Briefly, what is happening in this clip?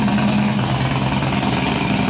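Harley-Davidson Road Glide's big-bore 131 cubic inch V-twin running steadily just after a cold start, loud through a Road Rage III exhaust.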